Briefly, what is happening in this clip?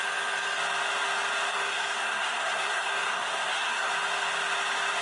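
CNC spindle motor running steadily at full speed, close to 24,000 RPM, driven at 400 Hz by a Bosch Rexroth EFC 5610 variable-frequency drive. It gives a constant high whine over a rushing hiss.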